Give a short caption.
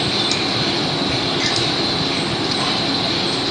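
Steady background hiss of room and microphone noise with a faint high whine, broken by a few soft computer-mouse clicks.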